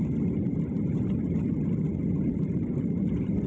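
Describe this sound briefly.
Steady, loud low rumble of a flydubai Boeing 737's jet engines and rolling noise heard inside the cabin while the aircraft moves along the ground, with a faint steady whine above it.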